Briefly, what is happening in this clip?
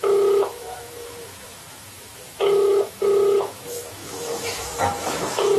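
Telephone ringback tone playing through a mobile phone's speaker.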